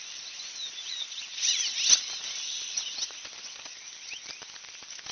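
Outdoor ambience: a steady high hiss with many short, high chirps and sharp clicks, the loudest cluster about two seconds in.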